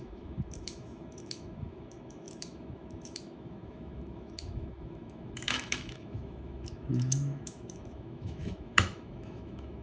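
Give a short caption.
Airsoft BBs clicking one by one into a gas blowback AK magazine as they are pushed in from a tube speed loader.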